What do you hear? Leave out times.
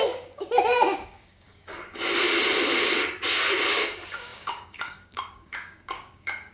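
A child laughing: a few loud laughs, a longer breathy stretch of laughter.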